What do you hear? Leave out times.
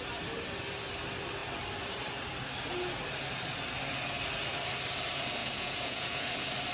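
Steady machine noise of a robotic drilling cell running.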